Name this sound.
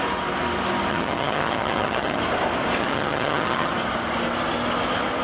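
wheel loader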